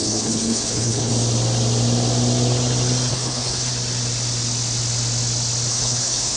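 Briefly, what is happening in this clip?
Steady high-pitched chorus of insects.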